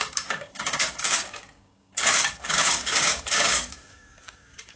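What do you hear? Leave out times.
Metallic clicking and scraping from a lever-lock impression pick being worked in the keyhole of a CR 6+6 lever mortise lock, the steel tool clicking against the lock's levers.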